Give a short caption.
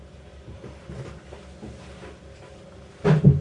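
Knocks and bangs of objects being moved or struck.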